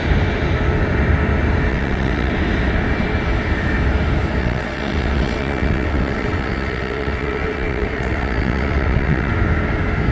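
Rolls-Royce Trent 700 turbofans of an Airbus A330-200 at takeoff power as the jet climbs out: a steady, deep rumble with faint steady whining tones over it.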